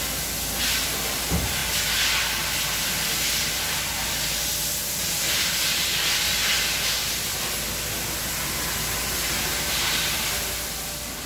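Steady hissing noise that swells a few times, with a single short click about one and a half seconds in.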